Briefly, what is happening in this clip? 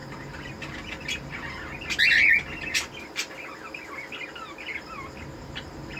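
Cockatiels chirping: short, separate chirps scattered throughout.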